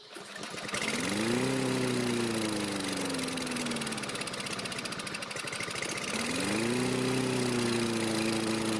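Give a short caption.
Lawn-Boy mower's 149cc Kohler XT engine pull-started.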